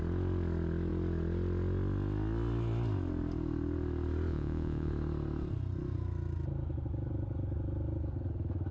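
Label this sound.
dirt bike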